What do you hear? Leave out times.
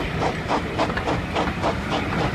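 Two GWR steam locomotives, large prairie tank No. 4160 and Modified Hall No. 6960 Raveningham Hall, double-heading a train away from a standstill.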